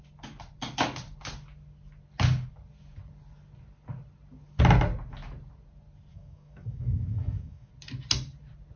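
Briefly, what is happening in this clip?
Several separate thunks and knocks of someone settling in at a desk.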